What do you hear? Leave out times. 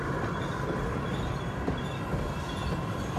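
Wheels of a G scale model freight train's hopper cars rolling steadily past on the track, with short high-pitched wheel squeals coming and going and a few faint clicks.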